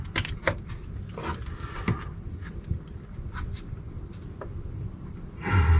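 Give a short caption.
Scattered light clicks and knocks from handling a power cord and a wooden cabinet door.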